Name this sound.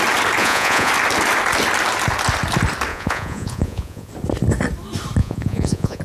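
audience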